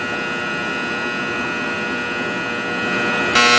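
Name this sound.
hum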